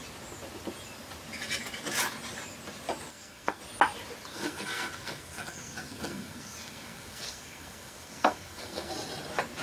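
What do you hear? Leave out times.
Small wooden box parts being handled and fitted together by hand for a glue-up: a few light, sharp wooden clicks and knocks scattered through, with soft rubbing of the pieces in between.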